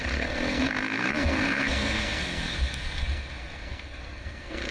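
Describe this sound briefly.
Kawasaki KX450F's single-cylinder four-stroke engine revving hard and falling off again and again as the bike is ridden round a motocross track.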